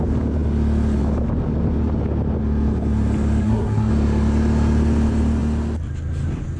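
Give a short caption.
ATV engine running steadily under way, with wind and road noise, heard from the machine's own mounted camera.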